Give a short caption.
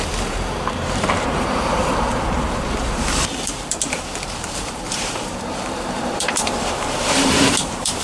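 Hand tools and a cable lug clicking and clinking while the lug is fitted onto a bolt at a van's starter-battery fuse box.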